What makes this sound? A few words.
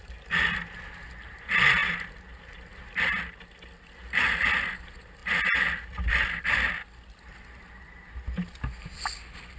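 water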